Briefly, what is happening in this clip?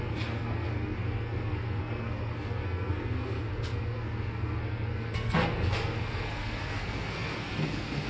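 Ride noise inside a 1977 Fujitec lift car in motion: a steady low hum with a hiss and a few clicks.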